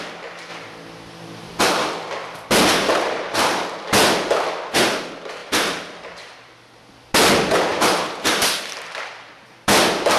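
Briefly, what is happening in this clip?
Rifle shots at an indoor shooting range, about forty in all. They come singly and in quick runs of two to four, and each rings off the range walls.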